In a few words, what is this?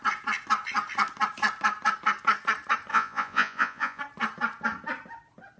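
duck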